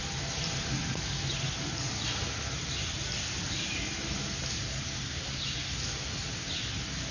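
Outdoor background noise with a steady low rumble, and a few faint short chirps scattered through.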